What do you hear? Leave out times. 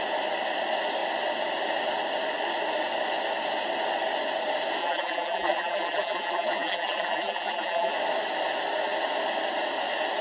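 Steady, even rushing of tsunami floodwater streaming past the shore, with no let-up.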